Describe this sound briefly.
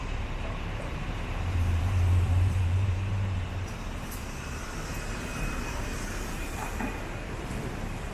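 City intersection traffic: a steady rumble of passing cars.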